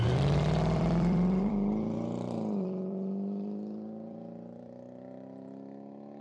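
A car engine accelerating hard. Its note climbs fast, swells and drops at a gear change about two and a half seconds in, then keeps rising slowly while growing fainter as the car pulls away.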